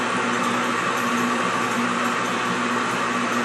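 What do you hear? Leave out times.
Small benchtop lathe running steadily, with a green abrasive pad rubbing against a painted 3D-printed ear cap as it spins, lightly buffing the finish. A low motor hum comes and goes under an even whirring hiss.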